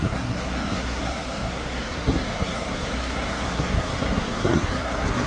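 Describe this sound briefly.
Indistinct voices of people nearby over a steady low outdoor rumble.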